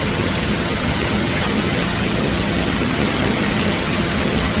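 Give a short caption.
A shallow mountain stream rushing over rocks and small cascades: a steady, unbroken hiss of running water.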